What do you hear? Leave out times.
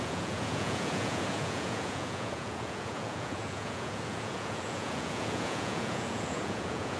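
Rushing white water of a mountain stream and waterfall: a loud, steady wash of noise that swells and eases gently.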